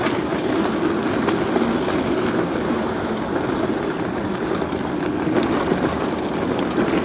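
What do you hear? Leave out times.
Gotrax GX1 dual-motor electric scooter riding over a loose dirt and gravel trail: a steady rumble of the knobby tyres on the ground with constant small rattles and clicks from the scooter's frame and parts.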